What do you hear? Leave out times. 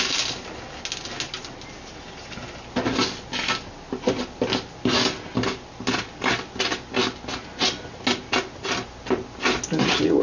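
A pencil tip and fingertips scraping and tapping loose rock-debris scatter into place in glue along the base of a model wall, a rapid string of small gritty clicks and scratches.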